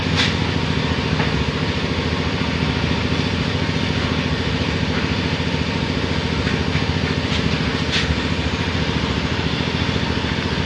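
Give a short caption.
An engine running steadily at an even speed.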